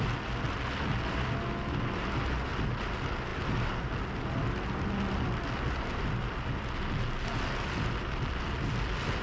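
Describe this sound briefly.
Torrential rain drumming on a car's windshield and roof, heard from inside the car: a steady, loud, dense rush with a deep rumble underneath.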